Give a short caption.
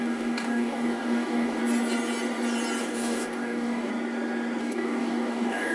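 Table saw running with a steady whine while cutting plywood.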